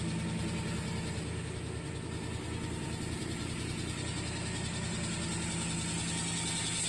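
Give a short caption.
A pickup truck's carbureted V8 engine running, started after sitting unused for about a year.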